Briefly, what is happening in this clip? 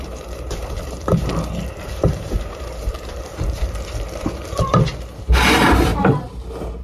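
Scattered light knocks and scrapes of a utensil stirring cooked instant jjajang noodles in a pot.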